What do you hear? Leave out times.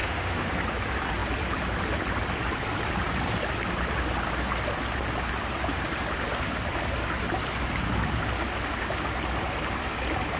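Shallow creek water flowing steadily over rocks, a soft even rush.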